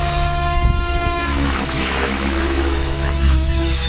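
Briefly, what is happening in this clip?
Compass Atom 6HV electric RC helicopter in flight, its Kontronik Pyro brushless motor and gear train whining steadily while the rotor blades rush, the rushing swelling and fading as it flies through manoeuvres. Wind rumbles on the microphone.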